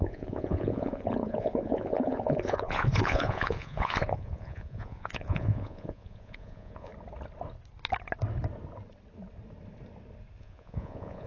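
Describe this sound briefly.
Underwater camera audio of water gurgling and sloshing around the housing as a spearfisher swims, broken by irregular sharp clicks and knocks.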